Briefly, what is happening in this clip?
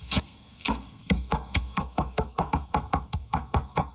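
Heavy cleaver chopping food on a thick wooden chopping block: two long runs of quick, even knocks.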